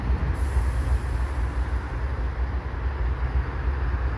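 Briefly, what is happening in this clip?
GE ES44 diesel-electric locomotive's V12 diesel engine running with a steady low rumble.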